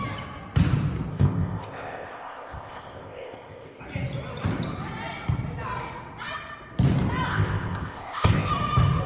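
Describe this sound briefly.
A volleyball being struck by hand, again and again during a rally: sharp slaps, about seven in all.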